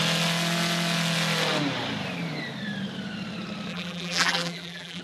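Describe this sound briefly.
Airboat's Whipple-supercharged big-block V8, swinging a four-blade propeller through a 2:1 reduction, being run up: the revs dip.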